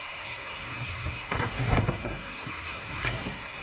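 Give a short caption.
Steady mechanical hum.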